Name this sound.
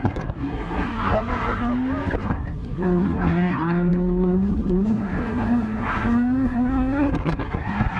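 drift car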